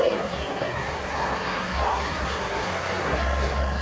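A couple of short bird calls, about 1.3 and 2 seconds in, over a steady low hum.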